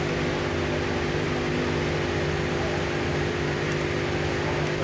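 Steady low mechanical hum, like a running fan, holding the same pitch throughout.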